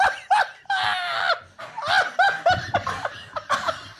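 Two men laughing hard together, in a run of short bursts with one longer, high-pitched stretch about a second in.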